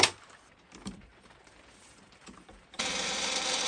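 A sharp click and a few faint knocks, then about three seconds in a metal lathe suddenly starts running with a steady, noisy whir and several steady tones, set to cut an undercut and part the piece off.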